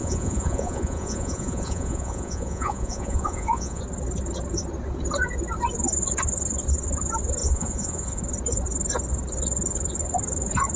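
A cricket trilling steadily on one high thin note, which breaks off briefly about halfway through. Under it are faint soft squelches and small clicks of fingers kneading an egg-and-spice marinade into chicken pieces in a small clay bowl.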